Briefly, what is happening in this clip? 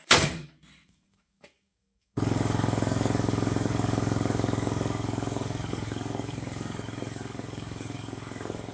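Mini excavator's small gasoline engine running steadily, its idle freed up after a throttle lever interference was fixed.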